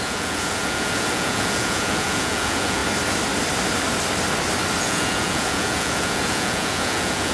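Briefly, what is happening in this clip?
Steady rushing noise with a faint, thin high whine running through it.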